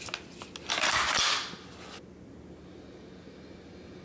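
Gloved hands handling an IWI X95 bullpup rifle: a few light clicks, then a brief rustling clatter with a knock about a second in, then quiet.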